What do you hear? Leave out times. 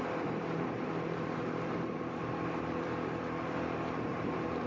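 Outboard motor of a following coaching launch running steadily at speed, a constant hum with several held tones.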